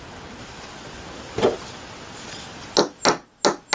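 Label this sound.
hammer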